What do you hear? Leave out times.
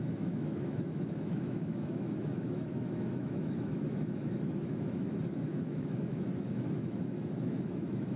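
Jet airliner's engines at takeoff thrust, heard inside the cabin during the takeoff roll: a loud, steady, deep rumble.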